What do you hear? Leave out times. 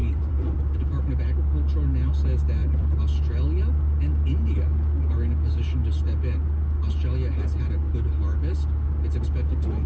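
Car driving on a wet highway, heard from inside the cabin: a steady low road and engine drone, with a radio voice talking faintly underneath.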